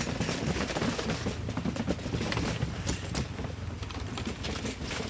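A motorcycle rolls slowly across a narrow suspension footbridge. The bridge deck rattles and clatters irregularly under the wheels over the low, steady running of the engine. The clatter stops near the end.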